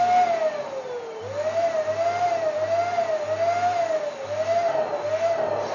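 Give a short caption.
Twin-nozzle electric balloon pump running, inflating two latex balloons at once.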